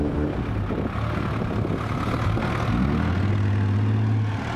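Six-wheel dump truck's diesel engine running while tipping soil, revving up about three seconds in, holding the higher speed, then dropping back near the end.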